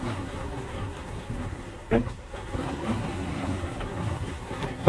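Small paddled boat moving through water: a steady rush of water and wind noise, with two sharp knocks about three seconds apart.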